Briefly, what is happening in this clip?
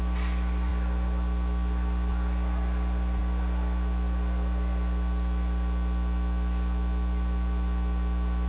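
Loud, steady electrical mains hum, a low buzz with its overtones, unchanging throughout.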